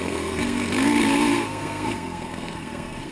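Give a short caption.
Dirt bike engine running under way off-road, the revs surging up and falling back several times.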